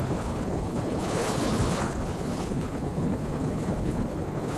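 Wind buffeting the microphone: a steady low rumble, with a brief hiss of a stronger gust about one and a half seconds in.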